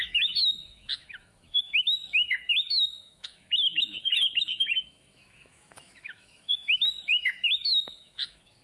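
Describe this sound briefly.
Sooty-headed bulbul (kutilang) singing in long runs of fast, chattering, quickly rising notes, broken by short pauses.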